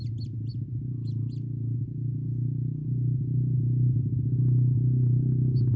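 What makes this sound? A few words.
engine drone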